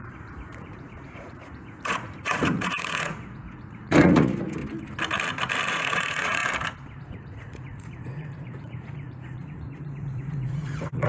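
Steel wheelbarrow being handled and set down after emptying wet concrete, making a few sudden knocks and rattles, then a scraping rush. A low steady hum comes in about eight seconds in.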